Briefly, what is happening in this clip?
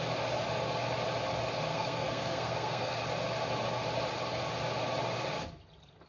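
A 'black noise' ambient track: a steady, dense, engine-like drone with a low hum.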